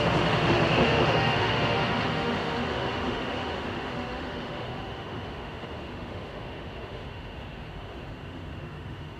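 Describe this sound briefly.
A class 112 (DR V 100) diesel-hydraulic locomotive runs past pulling a passenger train.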